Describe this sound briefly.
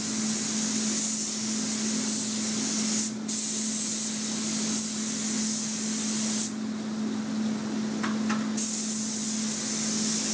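Compressed-air spray gun spraying a primer coat in several bursts of hiss.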